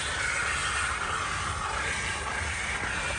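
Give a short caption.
Water from a hose spray nozzle rinsing the fins of an air-conditioner condenser coil: a steady hiss of spray.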